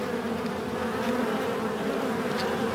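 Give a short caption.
Many bees buzzing together in a beehive: a steady, unbroken hum.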